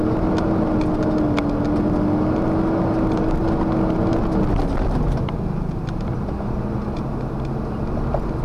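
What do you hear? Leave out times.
Vehicle engine droning steadily, heard from inside the cab while driving.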